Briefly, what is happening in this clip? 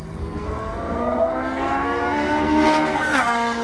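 Car engine accelerating hard.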